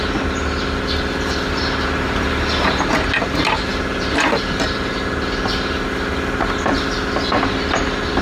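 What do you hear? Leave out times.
Hand tools clinking against the metal of a Nissan GE13 diesel engine's cylinder head during injector removal.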